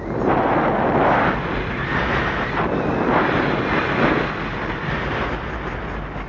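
Wind rushing over the microphone of a paraglider pilot's camera in flight, swelling and easing in gusts every second or so.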